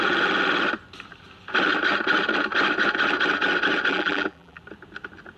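FN F2000 airsoft electric rifle firing full-auto bursts, a fast mechanical rattle. There is one burst of about a second, then a longer one of nearly three seconds, followed by a few faint clicks.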